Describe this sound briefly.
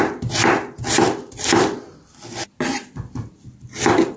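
Kitchen knife slicing onions on a wooden cutting board: sharp knocks of the blade hitting the board in short runs of several strokes with pauses between.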